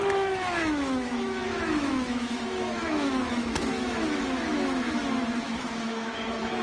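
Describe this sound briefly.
IndyCars, with 2.2-litre twin-turbo V6 engines, running past at race speed one after another. Each engine's pitch drops as the car goes by, in a long run of many cars in a row.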